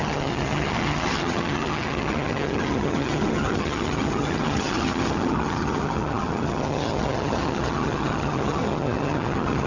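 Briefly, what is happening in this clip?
Heavy diesel trucks passing close by, their engines running and tyres rumbling on the road: a loud, steady traffic noise.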